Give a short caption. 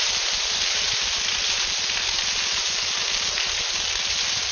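Loud, steady hiss of rushing water.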